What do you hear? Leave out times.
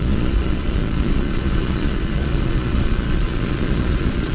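Motorcycle riding at a steady cruising speed: the engine runs with an even drone under a heavy, fluttering rush of wind.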